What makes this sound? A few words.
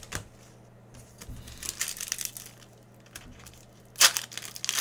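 card pack wrapper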